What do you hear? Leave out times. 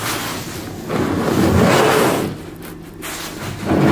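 Wooden strips being slid and pushed together across a wooden workbench.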